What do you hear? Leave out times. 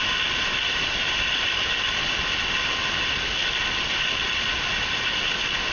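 Steady background hiss and hum with several faint, unchanging high tones: the room tone and recording noise of a quiet living room.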